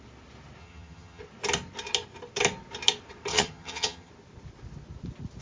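Ball-chain pull chain on a Hunter Dimensions ceiling fan being pulled and released: a quick run of metallic clicks and chain rattles against the metal switch housing, with a short ring, over about two seconds. A few faint low thumps follow near the end.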